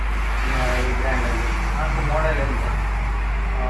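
A man speaking, over a steady low hum.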